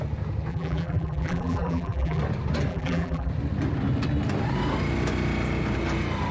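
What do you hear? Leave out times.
A truck engine running steadily at idle, a continuous low hum.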